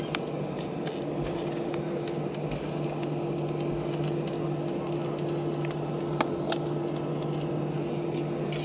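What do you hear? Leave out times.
Airbus A320 cabin noise with the jet engines at idle on the ground before takeoff: a steady hum carrying two held tones.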